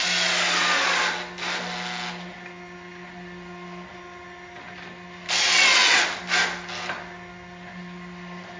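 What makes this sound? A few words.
cordless drill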